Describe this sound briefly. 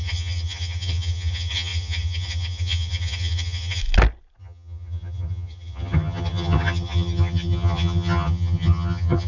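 Underwater sound picked up by a diving camera. Low, crackling water rumble from movement comes and goes.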